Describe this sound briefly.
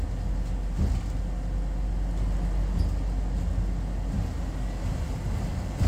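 Cabin sound of a Volvo B12BLEA articulated bus under way.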